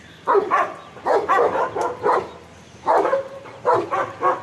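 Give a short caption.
Dogs barking at a prowling leopard.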